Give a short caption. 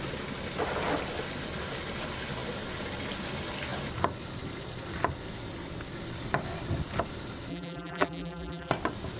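Water running into a large stock pot of dried anchovies and kelp, splashing on the surface. Short knocks and splashes come again and again as onion pieces are dropped in and the metal pots clank.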